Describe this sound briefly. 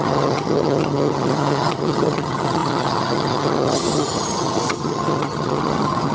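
Passenger train moving close by.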